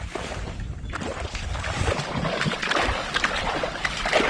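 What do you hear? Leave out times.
Wading through shallow water and soft mangrove mud: irregular splashing and sloshing footsteps, one after another.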